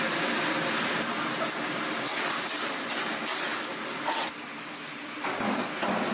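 Battered chicken frying in a deep vat of hot oil: a steady loud sizzle that drops away about four and a half seconds in. A few short scrapes follow near the end, as a wooden paddle tosses the fried chicken in a wok.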